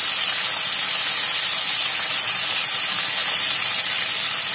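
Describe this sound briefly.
Beef short ribs sizzling steadily in hot oil in a wok as they are seared and turned over with tongs.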